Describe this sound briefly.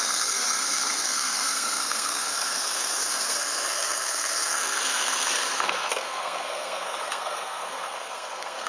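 Balay T-8295 front-loading washing machine in a wash cycle, its drum turning with a steady mechanical hum.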